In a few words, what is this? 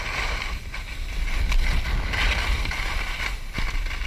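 skis on snow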